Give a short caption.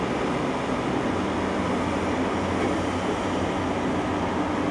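Steady running noise of a heavy diesel vehicle.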